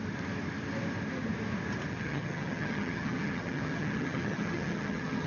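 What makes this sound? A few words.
motorcycle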